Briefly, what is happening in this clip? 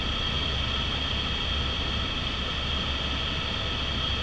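Airbus AS350 (H125) single-turbine helicopter in cruise flight, heard from inside the cabin: a steady high-pitched whine over a heavy low rumble and rushing air noise.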